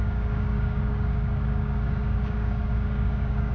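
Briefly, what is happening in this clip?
Tugboat's diesel engines running steadily under load, a constant low drone with a steady hum in it.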